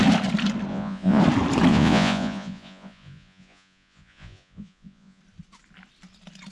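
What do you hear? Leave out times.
Curd being churned with a wooden plunger in a tall wooden butter churn.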